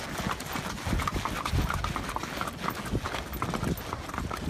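Hooves of several ridden horses clip-clopping at a walk, an irregular run of overlapping hoofbeats.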